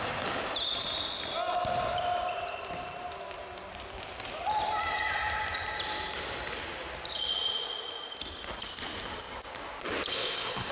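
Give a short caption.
Futsal ball being kicked and bouncing on a hard indoor court, with sneakers squeaking on the floor, all echoing in a large sports hall; players call out now and then.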